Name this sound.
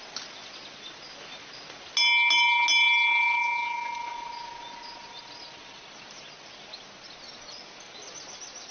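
bell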